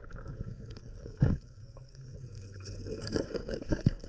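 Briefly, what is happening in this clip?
Muffled water noise heard through an underwater action camera as a diver swims: an uneven low rushing and gurgling.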